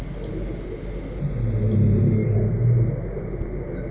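Two faint computer mouse clicks, with a low hum lasting about a second and a half in the middle.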